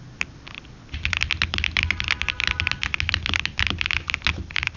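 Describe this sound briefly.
YUNZII B75 gasket-mount mechanical keyboard, with LEOBOG Graywood V3 linear switches, a PC plate and double-shot ABS keycaps, being typed on. A few single keystrokes come first.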